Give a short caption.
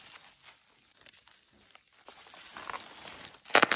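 Bubble wrap crinkling and rustling as it is unwrapped by hand.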